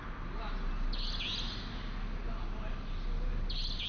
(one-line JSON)
{"title": "Huanya, Yanshui Dist., Tainan City - at the intersection", "date": "2018-05-07 19:33:00", "description": "At the intersection, Bird call, Traffic sound, Dog barking\nBinaural recordings, Sony PCM D100+ Soundman OKM II", "latitude": "23.29", "longitude": "120.24", "altitude": "9", "timezone": "Asia/Taipei"}